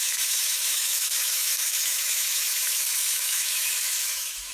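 Raw grouse meat sizzling as it fries in a hot Dutch oven, a steady hiss that fades somewhat near the end.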